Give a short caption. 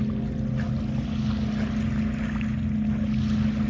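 Motorboat engine idling with a steady low hum, with light water splashes over it.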